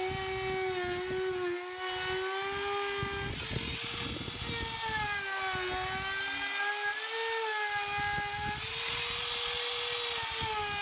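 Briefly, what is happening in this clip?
Compact trim router running and cutting a groove around the edge of a hardwood cutting board. Its high motor whine sags and recovers again and again as the bit loads up in the wood, over a constant rough cutting noise.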